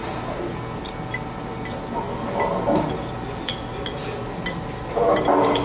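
Knife and fork clinking and scraping against a ceramic bowl as chicken is cut, in scattered sharp clicks. A short hum rises about five seconds in.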